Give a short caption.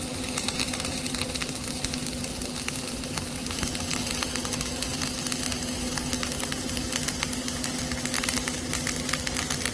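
Flux-cored arc welding with CO2 shielding gas: a steady crackling, sizzling arc laying a cap pass, with a constant low hum underneath.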